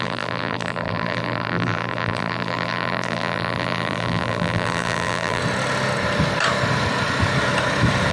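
Small motor scooter engine running at a steady pace, an even hum that holds the same pitch throughout, with one sharp click about six and a half seconds in.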